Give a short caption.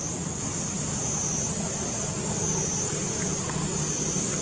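Steady outdoor background.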